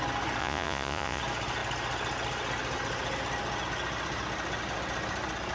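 Detroit Diesel Series 60 inline-six diesel engine of a 2000 Freightliner truck idling steadily.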